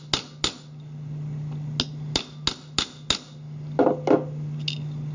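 Small gunsmithing hammer tapping a screwdriver tip down into a damaged gun-screw slot, reforming the slot's square shoulders: sharp light metallic taps about three half a second in two short runs. Two heavier knocks follow about three and a half seconds in, then a couple of faint clicks.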